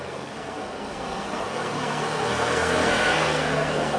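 A motor vehicle driving past on a narrow street. It grows louder to its closest point about three seconds in, then starts to fade.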